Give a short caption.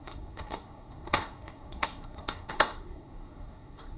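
Typing on a computer keyboard: irregular runs of key clicks, with a few louder single keystrokes and short pauses between bursts, over a faint steady hum.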